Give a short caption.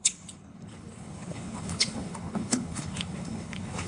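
Long-tailed macaques making short, high squeaks over a steady low background hum.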